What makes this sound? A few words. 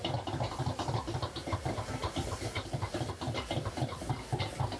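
wok stir-frying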